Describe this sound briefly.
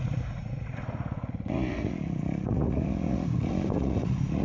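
Motocross dirt bike engine revving up and dropping off several times as the bike accelerates and shuts off for braking.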